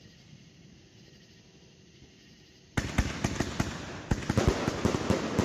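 A 25-shot, 500-gram consumer fireworks cake (FSF Fireworks Dawg Pound, red and white strobe and mine effects) starts firing about two and a half seconds in: shots in quick succession over dense crackling and popping.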